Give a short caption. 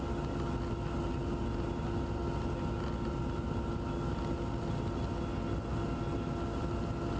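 Aircraft engine noise heard from on board: a steady drone with several constant humming tones over a rumble.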